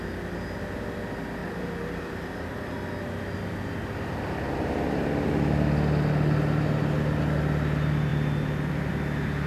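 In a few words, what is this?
RC plane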